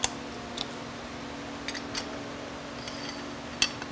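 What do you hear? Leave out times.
A few faint, light metal clicks and taps of hand tools as a socket extension is swapped and fitted into a fork tube, over a steady low hum.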